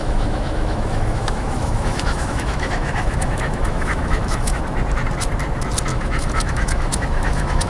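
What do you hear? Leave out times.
Shiba Inu panting.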